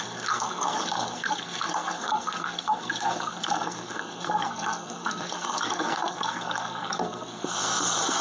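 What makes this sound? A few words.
water tap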